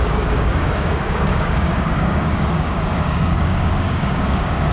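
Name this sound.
jet engine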